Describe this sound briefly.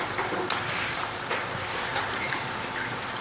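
A few faint keystroke clicks on a laptop keyboard as a line of code is typed, sparse and irregular.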